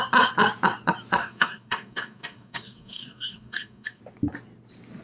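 Women laughing: a run of quick, even ha-ha pulses, about five a second, that fades out over a few seconds.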